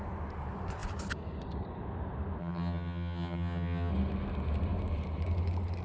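A spinning reel being handled, with light clicks and rattles from its bail arm and line, over a steady low rumble.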